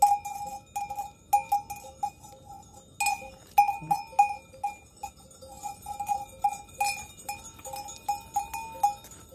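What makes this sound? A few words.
goat bell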